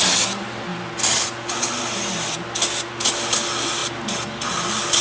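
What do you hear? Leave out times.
Aerosol brake cleaner hissing from the can in a series of short bursts, about eight in all, as it is sprayed into an aluminum transmission accumulator housing to flush out dirt and grime.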